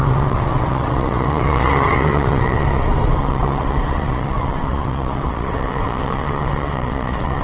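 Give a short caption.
Street traffic heard from a moving bicycle: a steady rush of wind and tyre noise with cars and motorcycles running alongside.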